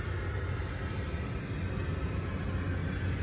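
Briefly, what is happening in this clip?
Boeing 757-200 cabin noise in flight: a steady drone of engines and airflow.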